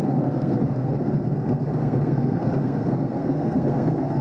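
Steady wind and road rush on the microphone of a camera mounted on a road bicycle riding in a racing pack, an even low rumble with no distinct events.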